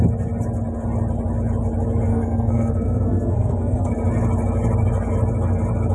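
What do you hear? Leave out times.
Fishing boat's engine running steadily on deck: a loud, even drone with a constant low hum.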